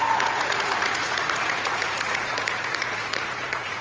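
A large audience applauding, loudest just after it starts and slowly fading toward the end.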